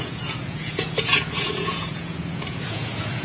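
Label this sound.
metal pot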